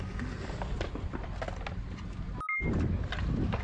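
Skateboard wheels rolling on concrete, with a few sharp clacks. About two and a half seconds in the sound cuts off suddenly, two brief beeps follow, and then a louder low rumble takes over.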